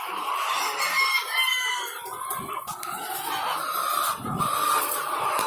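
A house full of caged white laying hens clucking and calling together in a steady din, with a louder drawn-out call rising and falling about half a second in.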